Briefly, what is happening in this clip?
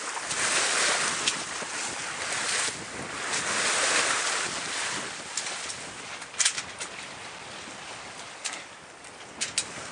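Sea water rushing and churning along a sailing yacht's hull, with wind buffeting the microphone. The rush swells and eases in surges.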